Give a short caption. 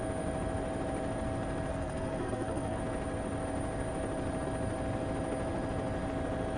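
Helicopter drone with a steady high turbine whine and no change in pitch for most of the stretch.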